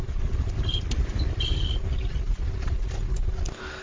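A steady low rumble with a few faint clicks, and two short high tones about one and two seconds in.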